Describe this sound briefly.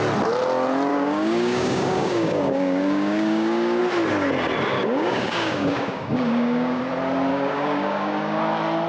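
Porsche 911 rally cars' flat-six engines revving hard, one car after another, the engine note climbing and dropping sharply with each gear change and lift.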